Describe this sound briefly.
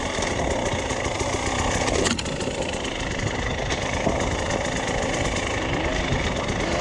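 Enduro dirt bike engine running under load and revving up and down as it is ridden hard.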